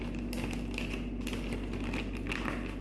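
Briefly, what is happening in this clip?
Clear plastic packaging around a rubber mudflap being picked up and handled, crinkling and crackling.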